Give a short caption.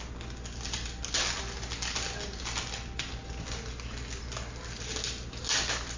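Foil baseball-card pack wrappers crinkling and tearing open, with cards clicking as they are flipped and stacked.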